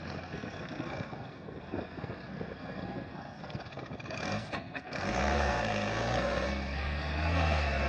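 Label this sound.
truck engine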